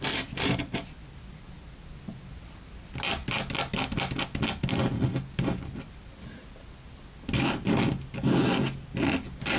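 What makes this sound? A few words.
pen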